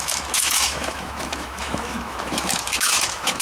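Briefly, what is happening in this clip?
Belgian Malinois gripping a bite pad and struggling against the decoy: irregular short scuffs and scrapes of paws and shoes on gravelly dirt as the dog braces and tugs.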